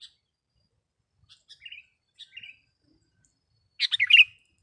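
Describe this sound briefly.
Sooty-headed bulbul singing in full voice.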